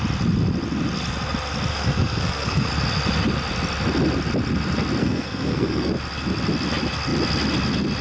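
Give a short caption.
International Harvester 956 XL tractor's six-cylinder diesel running steadily while pulling a field roller.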